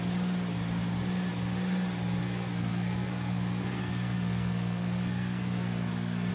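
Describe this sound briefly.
Engine of a Dingo mini tractor running at a steady speed while its rotavator turns over the poultry-house litter of rice hulls and chicken manure. It is a steady low hum with a few overtones, growing a little fainter as the tractor moves off.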